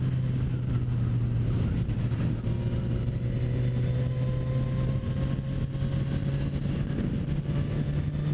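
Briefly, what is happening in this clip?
Suzuki GSX-S1000's four-cylinder engine pulling steadily under way with a deep note.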